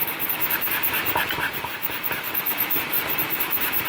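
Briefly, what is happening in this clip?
Coloured pencil shading on paper.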